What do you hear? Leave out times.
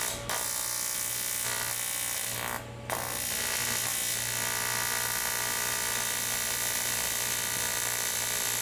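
A steady low hum.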